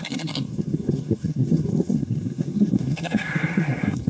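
Faroese sheep bleating twice: one call ending about half a second in and another of about a second near the end, over irregular low thuds and rustling from the flock crowding close.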